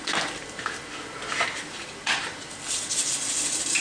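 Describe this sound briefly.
Salt being sprinkled by hand over raw chicken wings in a stainless steel bowl: a few light clicks of handling.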